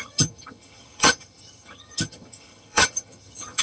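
High-pressure hand pump being stroked to pump air into an air rifle's gas ram: a sharp metallic clack about every second and three-quarters, with a lighter click between each.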